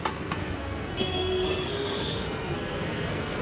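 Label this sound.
traffic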